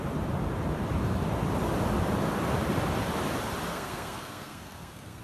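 Ocean surf breaking and washing up a sandy beach: a rush of water that swells to its loudest about two and a half seconds in, then draws back.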